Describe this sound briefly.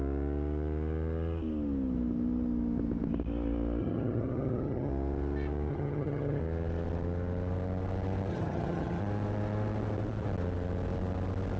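Kawasaki Z250's parallel-twin engine at full throttle.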